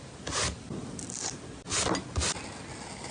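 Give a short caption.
Close-up paper-craft sounds: paper, tape and sticker sheets being handled, torn and scraped, in a string of separate sharp crackling strokes.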